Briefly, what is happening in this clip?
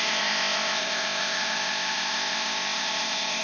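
Tuned two-stroke scooter engine (Polini Evo 1 cylinder, 24 mm Dellorto carburettor, Polini For Race expansion exhaust) screaming at high revs under load on a rolling-road dyno.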